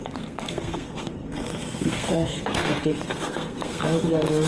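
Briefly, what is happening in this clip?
Brown kraft-paper parcel wrapping and clear packing tape picked at and torn open by hand.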